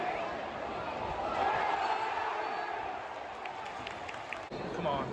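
Football stadium crowd: a loud, steady mass of many fans' voices, with a few sharp handclaps near the middle. The sound breaks off abruptly about four and a half seconds in and picks up again.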